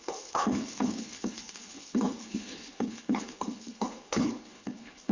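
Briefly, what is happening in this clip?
A spoon stirring bibimbap (rice with vegetables, meat and red pepper paste) in a stainless steel bowl.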